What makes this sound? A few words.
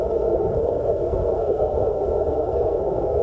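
bicycle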